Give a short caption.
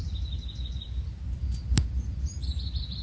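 Small birds chirping and trilling in short repeated phrases over a faint, steady low rumble of outdoor ambience.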